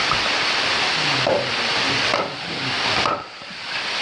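Small axe striking a log on a chopping block as firewood is split by hand: four sharp wooden knocks about a second apart, the second one the loudest.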